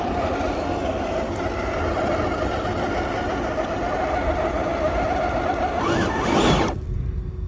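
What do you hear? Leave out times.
Electric motor and gear drive of a scale RC crawler truck whining steadily, its pitch shifting slightly with the throttle.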